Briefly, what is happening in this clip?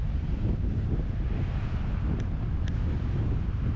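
Wind buffeting the microphone over water rushing and splashing along the hull of a sailboat under way through choppy water, a loud, steady noise.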